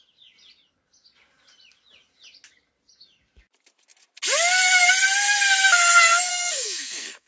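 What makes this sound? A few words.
power tool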